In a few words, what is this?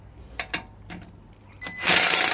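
impact wrench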